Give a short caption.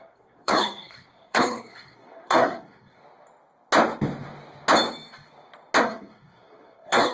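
Glock 21 .45 ACP pistol fired at steel targets.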